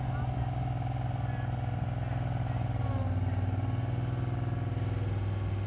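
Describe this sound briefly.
Engine of a Wacker Neuson RD12 ride-on tandem drum roller running steadily as it drives along.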